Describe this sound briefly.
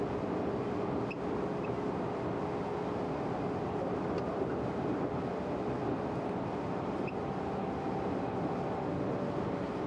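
Running noise inside a JR 211 series electric train.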